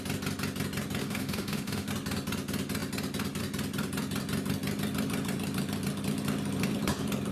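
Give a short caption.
Homemade motorcycle's small engine catching and running.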